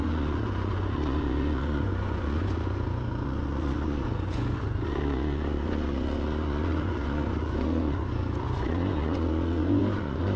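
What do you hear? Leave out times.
Husqvarna FE501 single-cylinder four-stroke enduro motorcycle being ridden on a trail, its engine note rising and falling with the throttle, with a few short knocks and clatters along the way.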